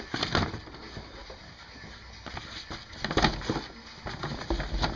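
Rustling and crinkling of plastic and paper packaging being handled, with a few sharp taps at the start and a louder burst of rustling about three seconds in.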